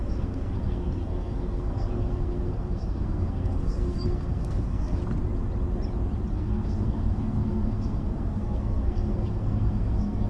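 Steady low outdoor rumble with a faint steady hum, over which short high chirps repeat about twice a second.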